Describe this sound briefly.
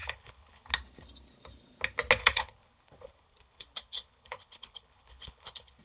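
Open-end wrench working a bolt at the base of a two-stage vacuum pump: scattered metal clicks and taps.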